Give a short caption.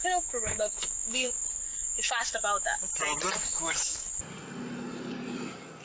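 Two people laughing and giggling in a car, over a steady high-pitched insect chirr.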